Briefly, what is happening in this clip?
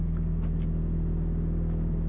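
Diesel engine idling steadily with a low, even hum.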